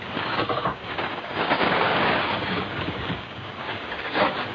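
Shortwave AM broadcast reception through a Kenwood TS-50 receiver with no programme speech, only a steady hiss of static with scattered crackles.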